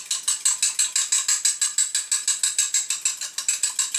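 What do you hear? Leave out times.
Two eggs being beaten by hand in a drinking glass.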